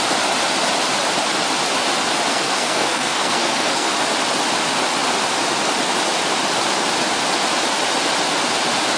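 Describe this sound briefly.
Creek in flood rushing over rocks and gushing out of a culvert pipe at a small hydro intake: loud, steady rushing water with no letup, the sound of high flood flow.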